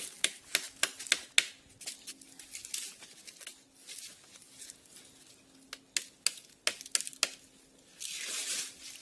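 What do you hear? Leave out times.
Footsteps crunching through dry leaf litter on a jungle trail, with irregular sharp cracks of twigs snapping underfoot.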